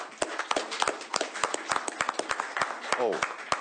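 People applauding, with the separate claps distinct and irregular throughout.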